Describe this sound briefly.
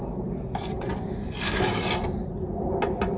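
Steel brick trowel scraping and spreading mortar and tapping clay bricks into the mortar bed, a scattered run of short scrapes and knocks.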